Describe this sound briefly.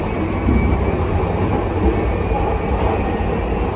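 Running noise of a JR East E235 series Yamanote Line train heard from inside the passenger car.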